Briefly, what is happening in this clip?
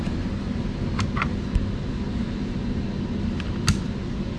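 Steady hum of a residential air handler's newly replaced X13 blower motor running.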